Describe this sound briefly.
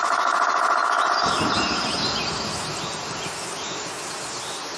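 Nature ambience of bird calls and hoots over faint high chirping, with a longer held call and a short falling call.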